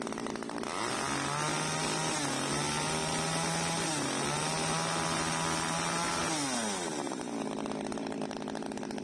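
Kyoritsu Echo 33cc two-stroke chainsaw running: it idles briefly, then is revved hard for about six seconds, its pitch sagging twice. Near the end it drops back to a fast idle.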